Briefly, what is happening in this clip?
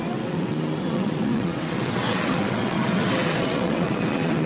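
Car engine and tyre noise heard from inside the cabin, growing louder as the car pulls away from a stop and picks up speed.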